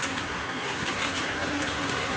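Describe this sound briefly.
Magna-Rail model car system's electric drive motors running: a faint steady hum with scattered light clicks.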